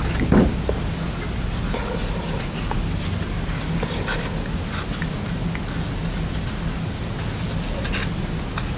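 Soft handling noise of fingers rubbing and turning a paper motor mount tube with its centering rings and shock cord: faint rustles and small clicks. One thump about half a second in is the loudest sound.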